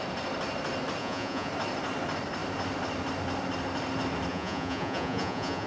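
Light-rail train running along a street-level track, a steady rumble of wheels on the rails with a held tone in the middle of the passage.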